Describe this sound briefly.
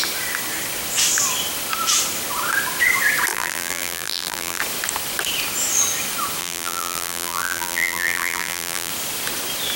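Several wild birds chirping and calling in jungle trees: short, scattered calls.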